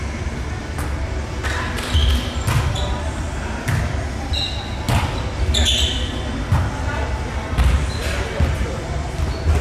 volleyball players in the CAU sporthall
Kiel, Germany, October 2009